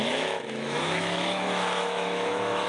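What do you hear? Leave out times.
Off-road race truck's engine running at high revs.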